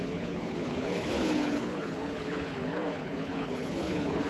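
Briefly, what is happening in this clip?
Several winged 410 sprint cars racing on a dirt oval.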